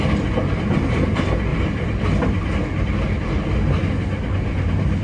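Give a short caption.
Hankyu 7300 series electric train running at speed: wheels clattering over rail joints under a steady hum, with occasional brief clicks.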